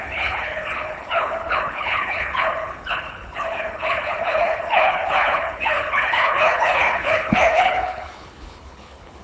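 A pack of beagles baying in chorus on a rabbit's scent trail, many calls overlapping, several a second; the baying fades out about eight seconds in. It is the sign that the hounds are running the rabbit.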